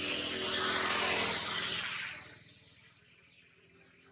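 A motor vehicle passing, its noise swelling to a peak about a second in and fading away within about two seconds. A few short high bird chirps follow.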